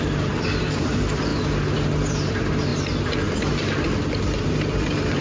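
Wood finger-joint machine line running: a steady motor hum with scattered light clicks and short falling squeaks.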